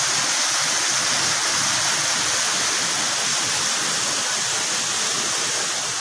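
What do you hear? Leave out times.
Floodwater rushing loudly and steadily through the broken culvert pipes of a washed-out bridge.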